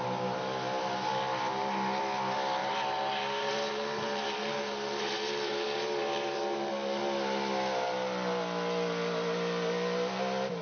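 Small-block high-output 4x4 pulling truck's engine held at a steady, very high RPM through a pull down the track. Near the end the pitch falls sharply as the engine comes off the throttle.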